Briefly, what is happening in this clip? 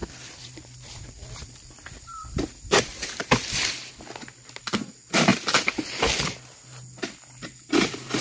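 Oil palm being harvested with a long-pole sickle (egrek): repeated cracking, scraping and rustling of dry palm fronds as they are hooked and cut, with several heavy thumps of cut fronds and fruit falling to the ground.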